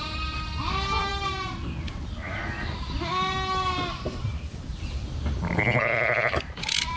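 Sheep bleating: several drawn-out, wavering calls, with a louder, lower call about five and a half seconds in and a short scratchy rustle just after.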